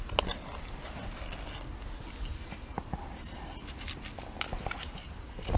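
Scattered scrapes and clicks of a hand digging tool working into hard, baked, dry soil, with a low thump near the end.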